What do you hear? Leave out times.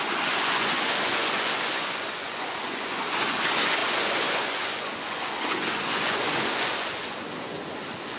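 Ocean surf washing onto the beach.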